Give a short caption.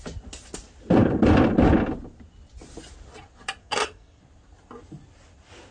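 Hands rummaging in the stripped front end of a van, fishing for dropped nuts, bolts and washers: scattered small clicks, knocks and rustling against plastic trim and metal.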